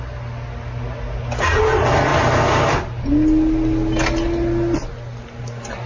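Attempt to start a car on a weak, run-down battery: a burst of noise about one and a half seconds in, lasting just over a second, then a steady hum for under two seconds; the engine does not catch.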